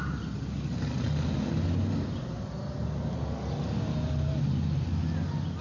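Wind buffeting the microphone: a loud, uneven low rumble that swells and dips throughout.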